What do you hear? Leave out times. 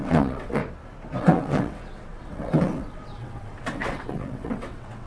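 Wooden drawers being slid into a walnut credenza's case and pushed into place: a string of irregular knocks and clicks of wood and drawer hardware, a few of them sharp.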